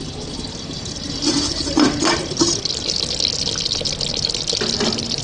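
Clay lid lifted off an earthen handi, with two sharp clinks of clay on clay about one and a half seconds in. Then the nearly cooked chicken curry inside simmers with a steady hiss.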